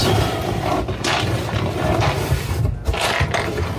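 Loose plastic Mega Bloks building bricks rattling and clicking as they are handled, with a louder clatter at the start and again about three seconds in.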